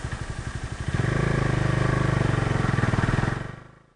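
Bajaj Dominar 250's single-cylinder engine idling with an even pulse, then about a second in it gets louder with a steady note as the bike pulls away. The sound fades out near the end.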